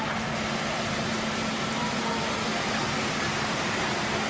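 Fire engine running steadily with its pump engaged: a constant low hum under a rushing noise.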